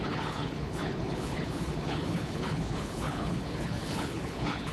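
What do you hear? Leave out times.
Long Island Rail Road commuter train running at speed, heard inside the passenger car: a steady rumble of wheels on track with a low hum and scattered clicks and rattles.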